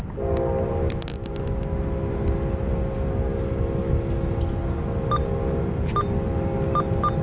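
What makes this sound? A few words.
train horn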